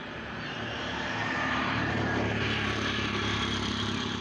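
A motor vehicle passing by on a road, its engine noise swelling to a peak about halfway through and then fading away.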